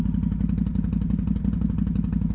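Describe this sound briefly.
ATV engine running at a steady, unchanging speed.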